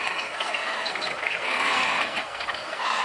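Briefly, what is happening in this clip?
Wetland ambience from a reedbed: a dense chorus of many birds calling and chattering together, without pause.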